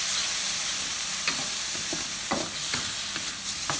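Pork mince, chili and onion sizzling hard in a hot steel wok, stir-fried with a wooden spatula. The steady sizzle is broken by a few sharp scrapes and taps of the spatula against the metal.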